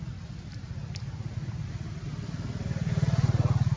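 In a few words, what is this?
engine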